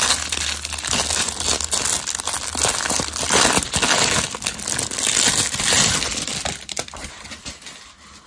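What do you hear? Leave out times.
Clear plastic packaging bag crinkling and rustling as it is handled and pulled open.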